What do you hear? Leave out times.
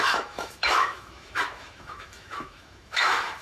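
A pair of 22 kg kettlebells clanking and knocking together through a long-cycle set.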